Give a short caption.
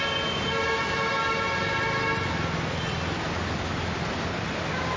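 Steady rush of heavy rain, floodwater and wading traffic.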